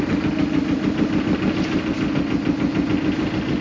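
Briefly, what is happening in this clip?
Small fishing boat's engine running steadily under way, a constant hum with a fast even beat.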